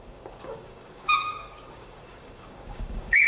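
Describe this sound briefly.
Yorkshire terrier puppies playing, giving short high-pitched yips and whimpers.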